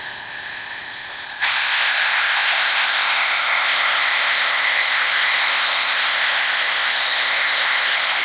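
Steam locomotive's safety valves blowing off: a loud, steady hiss of escaping steam that starts suddenly about one and a half seconds in, over a fainter hiss before it.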